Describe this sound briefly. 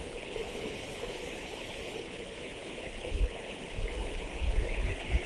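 Steady rushing of flowing stream water.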